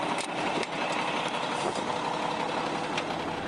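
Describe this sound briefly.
Diesel engine of a 1998 Mack CH612 truck tractor idling steadily at about 800 rpm.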